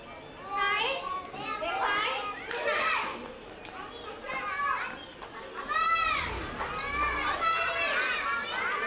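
Many young children's high voices shouting and calling out over one another, growing louder and busier about six seconds in.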